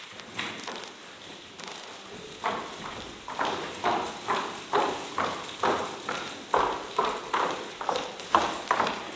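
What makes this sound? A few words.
footsteps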